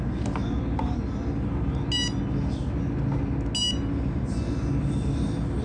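LED dental curing light beeping twice: two short, high beeps about a second and a half apart, as it is switched on to cure a layer of composite resin on the tooth.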